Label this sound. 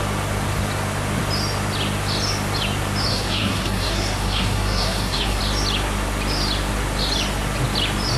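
bird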